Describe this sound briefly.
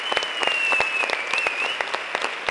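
Large theatre audience applauding steadily, a dense continuous clapping.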